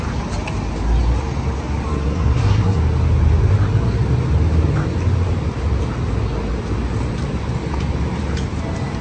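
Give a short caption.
City street traffic.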